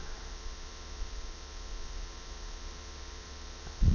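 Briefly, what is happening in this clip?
A steady low electrical hum with a buzz of even tones.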